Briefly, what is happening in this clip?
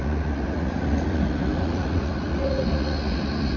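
Steady outdoor city ambience: a low, even rumble of distant traffic and vehicles, with no distinct events standing out.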